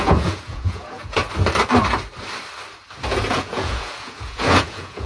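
Handling noise as goods are packed into a cardboard box: plastic rustling and a few sharp knocks, the loudest about four and a half seconds in.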